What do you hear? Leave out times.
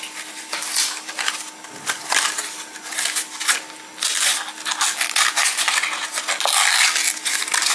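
Toy-car blister pack being torn open by hand.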